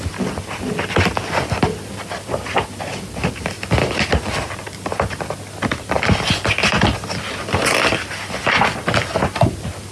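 Paperback colouring books being handled, giving scattered soft knocks and paper rustling at irregular moments, busier in the second half.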